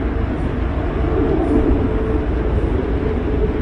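Steady low rumble of city road traffic, with a faint steady tone running through it.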